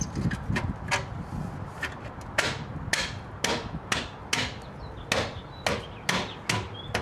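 Hand taps on a plastic hubcap, knocking it into place on a steel wheel: a series of sharp, separate knocks, roughly two a second.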